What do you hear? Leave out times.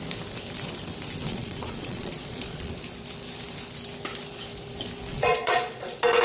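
Bangajeon, a Korean mint and dried-shrimp pancake, sizzling in olive oil in a non-stick frying pan: a steady crackling hiss.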